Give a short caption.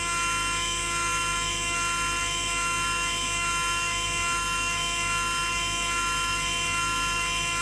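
Small geared DC motor whining steadily as it turns the lead screw of a miniature screw cylinder, slowly pushing the rod out.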